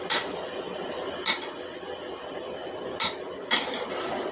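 A metal spoon clinking against the rim of an open aluminium pressure cooker: three quick clinks, then one, then two more.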